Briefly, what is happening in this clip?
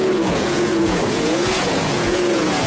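A pack of 360 sprint cars racing past in the turn on a dirt oval. Their V8 engines rise and fall in pitch again and again as one car after another goes by.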